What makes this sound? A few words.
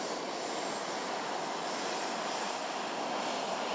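jet engine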